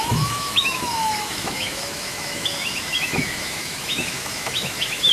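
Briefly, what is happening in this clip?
Several birds calling.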